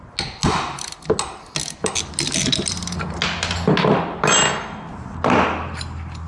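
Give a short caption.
A 3/8 socket ratchet and a 7/16 wrench working small bolts loose: ratchet clicking, with sharp metal clinks and knocks scattered through as the bolts and brackets come free.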